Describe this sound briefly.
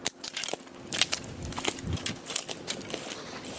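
Footsteps pushing through dry, overgrown vegetation, with irregular crunching and snapping of stems and twigs.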